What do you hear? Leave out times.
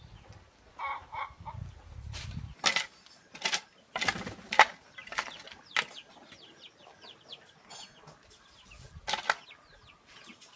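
Hand hoe chopping and scraping into loose garden soil.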